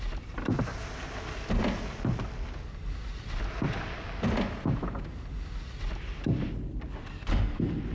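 About nine sharp thumps at irregular intervals, over a steady hiss and low rumble.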